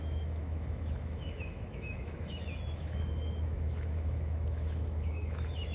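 Small birds chirping, short high calls that come a few times: about one and a half and two and a half seconds in and again near the end. Under them runs a steady low rumble.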